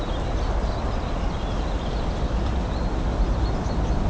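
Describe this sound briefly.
Outdoor ambience: a steady low rumble and hiss, with small birds chirping in short bursts now and then.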